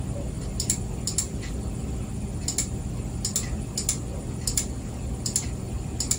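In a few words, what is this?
computer mouse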